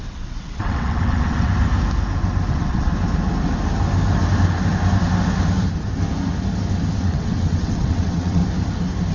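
Leyland PD2 double-decker bus's diesel engine running under way, heard from inside the upper deck. About half a second in it gets suddenly louder, with a higher drone added over the low engine note; this eases off about five and a half seconds in.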